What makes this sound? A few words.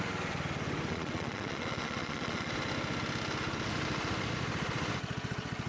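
lawn mower engine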